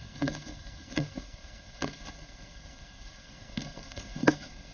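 A caught songbird moving about in a small wooden box with a sawdust floor: a handful of short, scattered knocks and scuffles as it hops and flutters against the walls and glass, the loudest about four seconds in.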